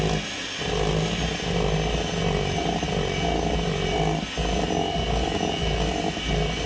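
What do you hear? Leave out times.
Electric hand mixer running, its beaters whirring through cupcake batter in a stainless steel bowl, with a steady motor whine.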